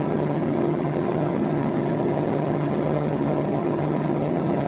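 Steady cabin noise of a Boeing 737-800 in flight: an even rush of airflow over the fuselage and the hum of its CFM56-7B engines, heard from inside the cabin.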